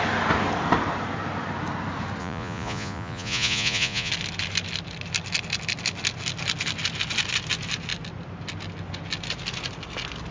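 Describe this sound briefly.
Dry cat kibble rattling against a clear plastic food container as it is shaken and poured.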